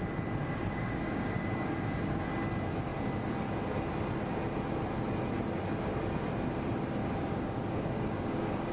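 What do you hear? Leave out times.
Helicopter in flight heard from inside the cabin: a steady loud drone of engine and rotor, with several steady whining tones above it.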